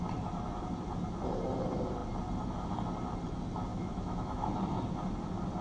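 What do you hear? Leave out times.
A steady low rumbling noise with a few faint, scattered knocks over it.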